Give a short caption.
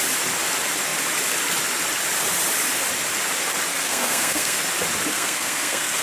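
Steady rush of a small forest stream and waterfall splashing over rock.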